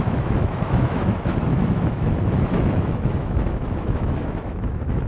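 Wind buffeting the microphone of a helmet camera on a moving motorcycle: a steady low rumble and hiss.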